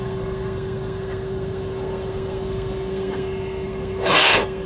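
Steady electrical hum from an outdoor air-conditioning unit, with one short breathy hiss about four seconds in.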